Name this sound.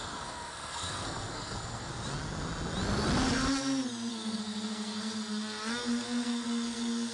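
quadcopter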